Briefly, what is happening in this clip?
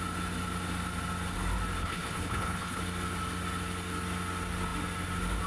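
Sawmill band saw running steadily while sawing a soft, light pulai log lengthwise, a steady hum with a high whine.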